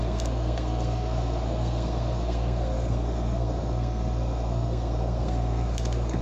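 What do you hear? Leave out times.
Steady low hum from a running machine, with a few faint clicks and taps as metal model railroad track sections are handled.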